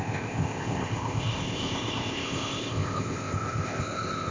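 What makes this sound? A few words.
siren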